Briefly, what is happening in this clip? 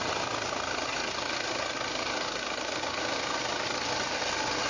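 Eurocopter EC135 air ambulance helicopter.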